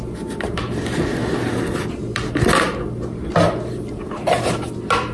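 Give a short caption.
Rigid cardboard gift box being handled and its lid opened.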